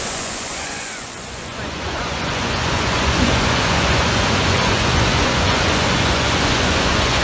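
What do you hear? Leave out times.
Whitewater rapids and falls rushing: a steady, even roar of water.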